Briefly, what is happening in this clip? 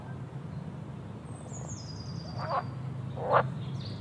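Birds calling: repeated high, falling calls.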